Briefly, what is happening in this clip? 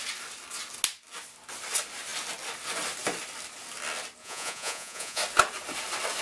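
White 260 latex modelling balloons being twisted and handled: the latex rubs and crackles under the hands.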